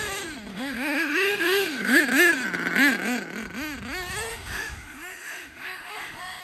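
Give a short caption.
HPI Savage nitro RC monster truck's small two-stroke glow-fuel engine revving up and down over and over as it churns through deep snow.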